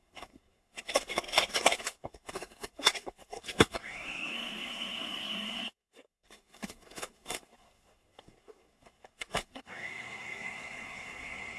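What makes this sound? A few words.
stand mixer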